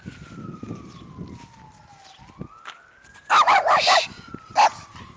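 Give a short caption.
An emergency siren wailing, its pitch sliding slowly down and up.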